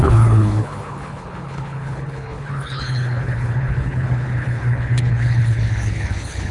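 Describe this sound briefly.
Ferrari sports car engine accelerating hard as the car passes close by.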